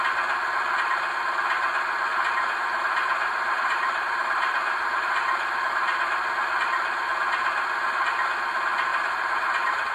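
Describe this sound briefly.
Howes DCC sound decoder in a Bachmann Class 24 model locomotive playing a Class 24 diesel engine idling through its small speaker, steady and unchanging, with little deep bass.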